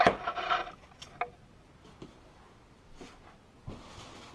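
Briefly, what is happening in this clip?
Handling noise.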